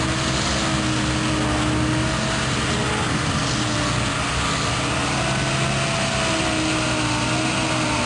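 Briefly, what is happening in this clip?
Engine of an old military truck running steadily as it drives off-road over rough grass, its pitch wavering slightly.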